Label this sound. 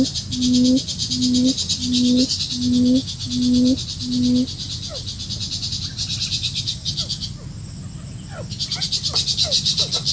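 quail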